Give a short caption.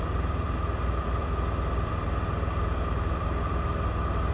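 Cessna 172's piston engine and propeller running steadily in flight, heard from inside the cabin as a loud, unchanging drone with a low rumble and a steady mid-pitched tone.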